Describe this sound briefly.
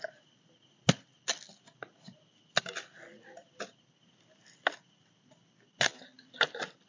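Machete chopping and splitting sticks of firewood: irregular sharp blows of the blade into wood, a dozen or more, some with a splintering crack.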